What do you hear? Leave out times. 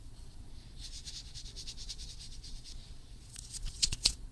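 Hand-made ASMR trigger sounds close to a binaural dummy-head microphone.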